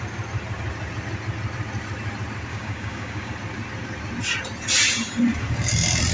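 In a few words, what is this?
bus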